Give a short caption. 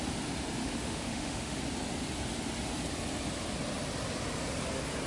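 Steady rushing of the Manavgat Waterfall, river water pouring over a low, wide rock step and churning through rapids.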